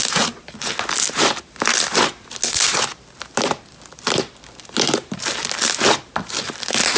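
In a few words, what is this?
slime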